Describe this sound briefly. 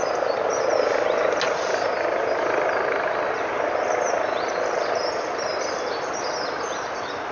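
Lakeside outdoor ambience.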